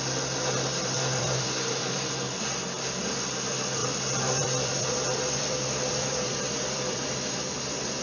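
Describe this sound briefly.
The 775 DC-motor spindle of a homemade CNC router running steadily as it mills a step into plywood with a 2.5 mm three-flute end mill, feeding along the cut without a break.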